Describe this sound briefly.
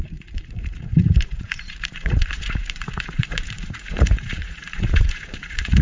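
Underwater sound picked up by an action camera.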